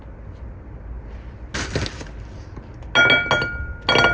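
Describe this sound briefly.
Plating sounds.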